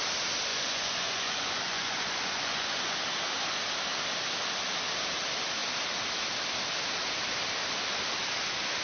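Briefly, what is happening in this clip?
A waterfall's steady rushing sound.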